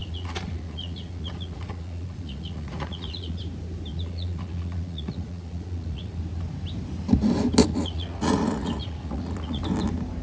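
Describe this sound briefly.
Young chicks peeping faintly: short, high chirps scattered throughout.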